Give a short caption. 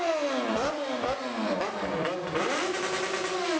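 Yamaha XJ6's 600 cc inline-four engine revved in place through a straight-pipe exhaust with no muffler. It starts from idle, gives a quick series of short throttle blips.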